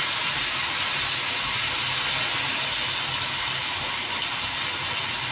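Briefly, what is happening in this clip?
Ground chili, shallot and garlic sambal sizzling steadily as it is sautéed in hot oil in a frying pan.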